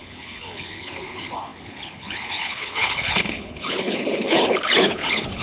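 RedCat Volcano EPX electric RC monster truck driving on asphalt: a high whine from its motor and gears that rises in pitch with the throttle, then denser and louder tyre and drivetrain noise from about halfway as it speeds up.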